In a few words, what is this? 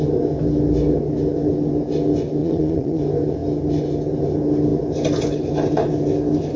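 room hum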